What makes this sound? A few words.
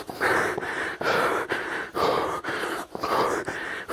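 breathing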